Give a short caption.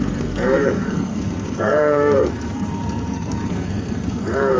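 Gemsbok bawling in distress as cheetahs bring it down.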